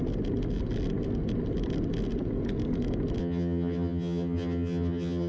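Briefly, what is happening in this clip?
Steady wind rushing over the microphone of a camera on a moving bicycle, with low tyre-on-pavement rumble and frequent small rattles from the bike.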